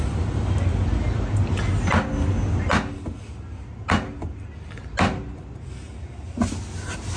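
Chinese cleaver chopping through boneless chicken breast onto a wooden cutting board: four sharp knocks about a second apart, then a fainter one near the end.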